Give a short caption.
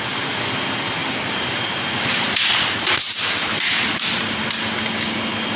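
CNC laser cutting machine running while it cuts: a steady rushing machine noise.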